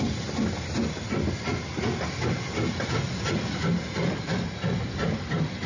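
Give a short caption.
Lancashire and Yorkshire Railway A Class 0-6-0 steam locomotive 52322 pulling a train of coaches away, its exhaust chuffing in a steady rhythm under a hiss of steam.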